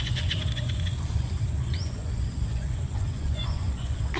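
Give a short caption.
Outdoor ambience: a steady low rumble.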